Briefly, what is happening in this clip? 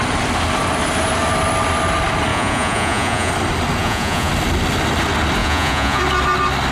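Heavy diesel engines of a crawler bulldozer and dump trucks running steadily under load, a continuous low engine rumble.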